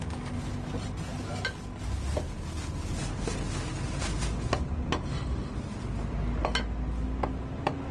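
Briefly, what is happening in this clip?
Food-stall clatter.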